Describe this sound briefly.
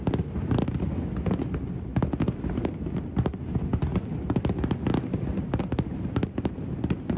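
Aerial fireworks shells bursting in quick succession, a dense string of sharp bangs and crackles over a low rumble.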